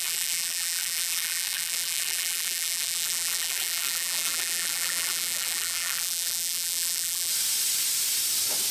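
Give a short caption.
Tongtai SH-5000P horizontal machining center milling an aluminium block: a steady hiss with a faint high whine from the spindle and cut, the tone shifting a few times as the cut changes.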